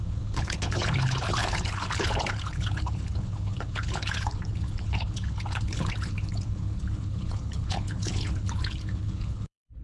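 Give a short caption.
Water sloshing and splashing in a stainless steel bowl as hands rub and rinse whole squid, with drips and trickles, over a steady low hum.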